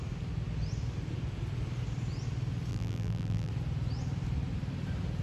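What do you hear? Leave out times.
Outdoor ambience.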